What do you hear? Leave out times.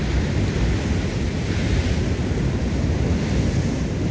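Rough sea surging and breaking against the rocks below a cliff, with wind buffeting the microphone into a low rumble.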